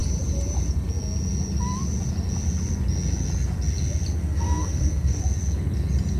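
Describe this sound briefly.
Outdoor animal ambience.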